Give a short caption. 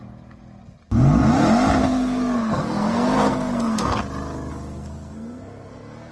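Ram TRX's supercharged 6.2-litre V8 revving hard under load while towing a caravan, in repeated surges whose pitch climbs and drops back with each shift or lift off the throttle.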